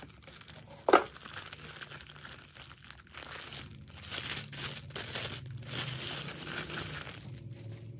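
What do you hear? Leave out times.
Plastic packaging crinkling and a small cardboard box being torn open and handled, irregular rustling with scattered sharp clicks and taps as hard plastic parts are taken out.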